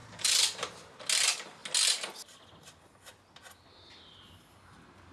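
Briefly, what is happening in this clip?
Ratchet wrench clicking as it works a nut on a rusty motorcycle front fork.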